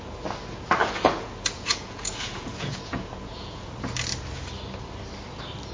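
Light metallic clinks and knocks of a hand tool against a Chevrolet TrailBlazer's transfer case as it is fitted to a plug, with two short rattles in the second half.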